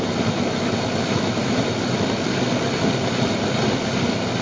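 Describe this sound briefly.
Hornby OO gauge GWR King class model locomotive running on a rolling road: a steady whirr from its small electric motor and gears, with the wheels spinning on the rollers and a thin high whine over it. It starts abruptly, running in the other direction as the brand-new loco is run in.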